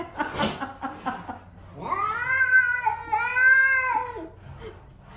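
Domestic cat giving a defensive growl. It makes long, wavering yowls: one rises at the start, and a second, drawn out for about two seconds, comes near the middle.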